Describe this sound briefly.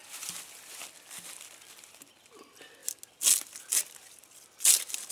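Draw knife stripping bark from a pine log in repeated pull strokes, each a short scrape with the bark tearing away.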